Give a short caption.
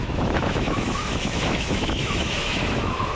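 Heavy wind rushing over the microphone and the rumble of skateboard wheels rolling fast on asphalt during a downhill run.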